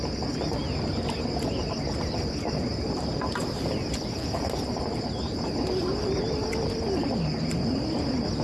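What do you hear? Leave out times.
Crickets chirring in a steady, unbroken high-pitched trill, with a few faint clicks from the meal beneath.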